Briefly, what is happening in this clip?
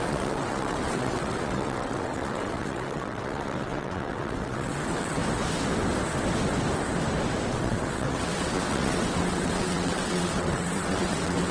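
Wind rushing over the microphone of a camera mounted on a radio-controlled plane in flight, mixed with the propeller's steady drone.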